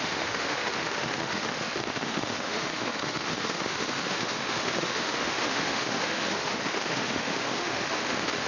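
Heavy thunderstorm downpour: rain falling steadily and hard on a tarp shelter.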